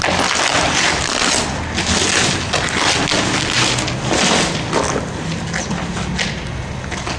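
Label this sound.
glass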